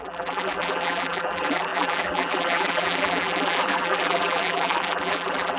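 Rushing whitewater of river rapids: a steady noise of churning water that swells in over the first second.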